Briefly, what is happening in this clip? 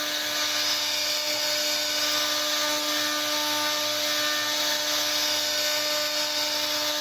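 CNC router spindle running at speed while its bit carves a relief pattern into a wooden panel: a steady whine over the noise of the cut.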